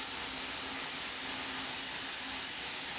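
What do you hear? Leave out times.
Steam locomotive Wee Georgie Wood letting off steam in a steady, unbroken hiss, with a faint steady hum underneath.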